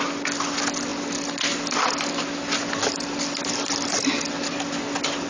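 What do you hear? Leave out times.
A cat pawing at the ball in the plastic track of a round cardboard scratcher toy.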